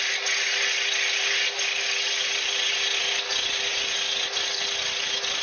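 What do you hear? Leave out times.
Twist drill cutting a hole into a metal blank on a mill-drill, over a steady motor hum.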